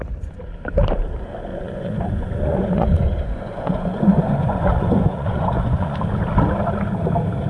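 Muffled, rumbling water noise picked up by a camera held underwater, with a few faint clicks.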